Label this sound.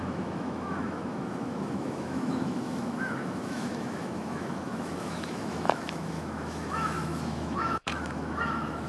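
crow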